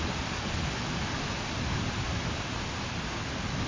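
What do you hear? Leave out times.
Heavy rain pouring down in a windy summer thunderstorm, a steady, even hiss.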